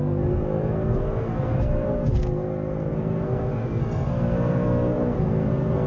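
2018 Ford Mustang GT's 5.0-litre V8 under hard acceleration, heard from inside the cabin. The engine pitch climbs steadily, then drops at an upshift about two seconds in and again about five seconds in.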